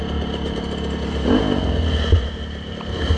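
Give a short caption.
Dirt bike engines revving, their pitch rising and falling several times as the bikes ride a rough trail, over a constant low rumble with occasional clattering knocks.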